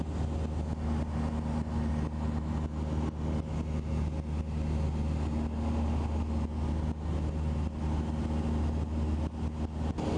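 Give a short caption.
Cessna 172 Skyhawk's piston engine and propeller droning steadily in flight, heard inside the cabin.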